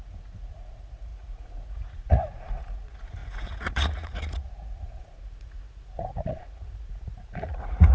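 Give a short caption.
Underwater handling and water noise picked up by a camera mounted on a speargun: scattered knocks and clicks, with bursts of rushing water noise.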